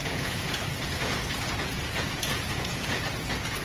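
Steady rain falling, with occasional single drops ticking out above the hiss.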